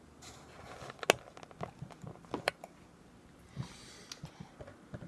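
A toddler eating diced watermelon with her fingers from a plastic tub: scattered small clicks and taps of her hand in the tub and wet mouth sounds, with one sharper click a little over half a second in.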